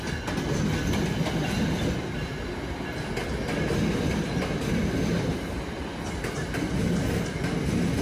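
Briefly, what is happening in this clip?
A train running on the tracks close by: a steady rumble of wheels on rail, with faint high-pitched tones and scattered clicks.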